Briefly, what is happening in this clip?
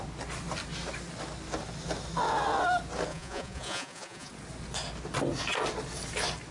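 Maltese dog whining in three short, high, wavering cries as it is combed and brushed, a complaint at the grooming. Two sharp clatters of grooming tools knock in between, the loudest sounds.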